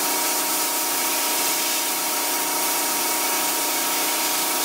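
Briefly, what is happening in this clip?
Blast cabinet gun blasting abrasive against a rusty painted sheet-steel part: a steady, even hiss as the rust and paint are stripped to bare metal, over a few constant mechanical tones.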